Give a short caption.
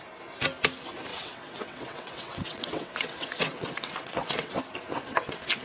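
Close-miked eating of a spicy braised sheep's head: meat torn from the head by hand and chewed, with many short irregular clicks and crackles of mouth and chewing.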